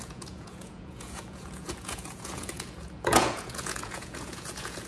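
Plastic poly mailer bag crinkling and rustling as it is cut open with scissors and handled, with one louder burst of crackling plastic about three and a half seconds in.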